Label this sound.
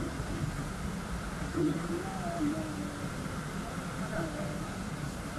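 river rapids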